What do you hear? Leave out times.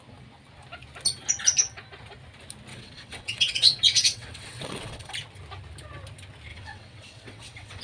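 Cockatiels in an aviary fluttering their wings around a seed dish.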